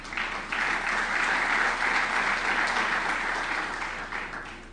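Audience applauding: many hands clapping together, building up in the first second, holding steady, then thinning and dying away near the end.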